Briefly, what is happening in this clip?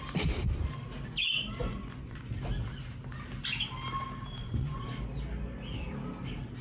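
Indian ringneck parrots giving a string of short, high chirps at irregular intervals.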